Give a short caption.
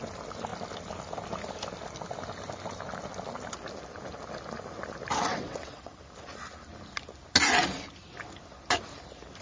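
Chicken curry bubbling steadily at a simmer in a large pot.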